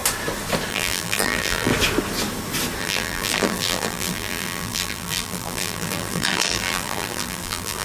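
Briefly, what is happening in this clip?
Handling of a rubber UK 13-amp mains plug as a screwdriver undoes its cover screw and the cover comes off. Small clicks and scrapes come first.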